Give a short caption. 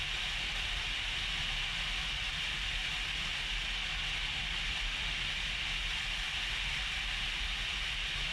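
Motorcycle at highway speed: a steady rush of wind over the engine's running.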